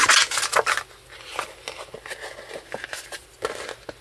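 Crinkly rustle of a thin plastic peel-off sticker sheet being picked up and flexed by hand, loudest in the first half second, followed by faint scattered handling noises.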